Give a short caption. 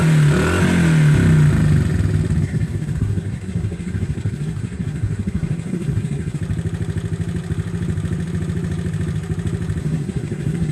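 A 1970 Honda Trail 70's small single-cylinder four-stroke engine firing on its first start after a top-end rebuild.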